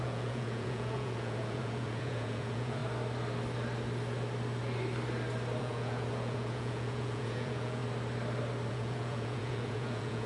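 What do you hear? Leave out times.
Steady mechanical hum of machinery running: a constant low drone with fainter higher tones over an even hiss, unchanging throughout.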